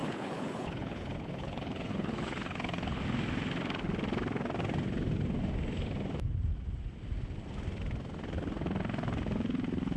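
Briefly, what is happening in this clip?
Sikorsky CH-53E Super Stallion heavy-lift helicopter running close by: a loud, steady rotor and turbine noise with a faint high whine, changing abruptly several times as the shots cut.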